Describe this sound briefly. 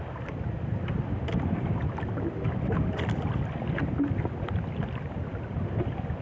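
Wind buffeting the microphone in a small boat at sea, a steady low rumble with scattered light clicks and knocks.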